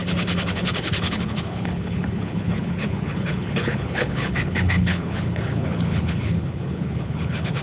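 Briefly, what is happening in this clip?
A cloth rubbing a screen-printed decal off a bicycle saddle.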